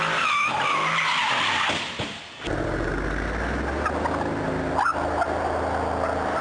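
Mercedes-AMG C63 drifting: its V8 engine running at high revs under load while the tyres squeal, with the engine pitch rising and falling. The sound dips briefly a little over two seconds in, then returns as a steady, heavy engine note with further tyre squeals.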